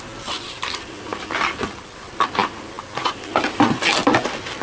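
Soft, irregular rustles and taps of a cardboard panty-liner box and its contents being handled and set aside.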